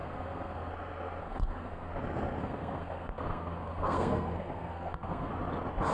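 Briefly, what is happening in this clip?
Motorcycle running along a rough off-road track, a steady engine hum under a noisy wash.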